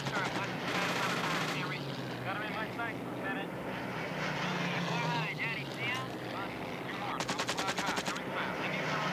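WWII film soundtrack played over loudspeakers: the steady drone of a bomber's piston engines, with shouted crew voices. Machine-gun fire comes in a burst about 0.7 s in and in a rapid rattling burst about 7 s in.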